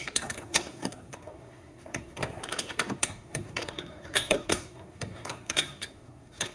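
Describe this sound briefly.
Wrenches working on the mill head's bolts: irregular bursts of sharp metallic clicking and clinking as the bolts are loosened.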